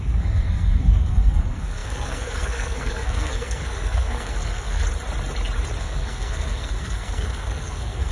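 Water trickling over rocks in a small garden stream, the trickle filling in about one and a half seconds in, over a steady low rumble.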